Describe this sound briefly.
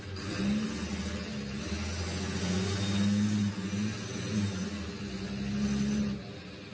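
Cummins ISBe 6.7 six-cylinder turbodiesel of a 2017 Agrale MT17.0 LE city bus, heard from on board.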